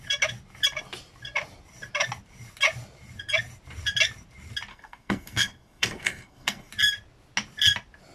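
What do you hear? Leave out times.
Rubber brayer (hand ink roller) squeaking as it is rolled back and forth over paper on a gel printing plate.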